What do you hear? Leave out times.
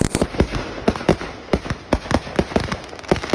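Consumer aerial firework cake firing: a fast, unbroken run of launch thumps and aerial bursts with crackling stars, starting abruptly after silence.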